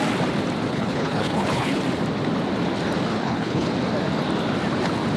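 Steady rush of a fast-flowing river, an even wash of water noise with no breaks.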